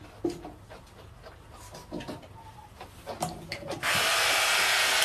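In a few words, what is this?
grooming appliance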